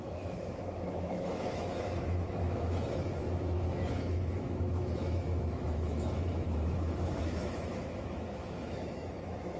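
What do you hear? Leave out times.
Double-stack intermodal freight cars rolling past: a steady rumble of steel wheels on the rails.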